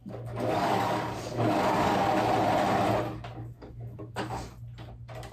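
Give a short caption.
Sewing machine stitching a hem in two short runs.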